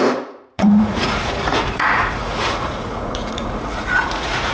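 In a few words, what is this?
table saw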